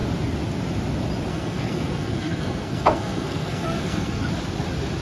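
Heavy surf breaking and washing over a rocky shore, a steady deep rush of water. A single short, sharp sound cuts through about two and a half seconds in.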